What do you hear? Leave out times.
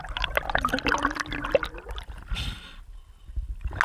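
Water gurgling and sloshing around an underwater camera housing over a steady low rumble, broken by irregular louder bursts of splashing and knocking.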